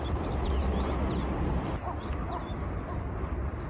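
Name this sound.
wind and birds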